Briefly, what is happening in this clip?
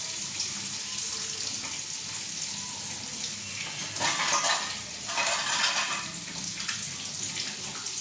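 Food frying in hot oil in a steel kadai (wok), a steady sizzle, with occasional scrapes and clinks of a metal spatula turning it.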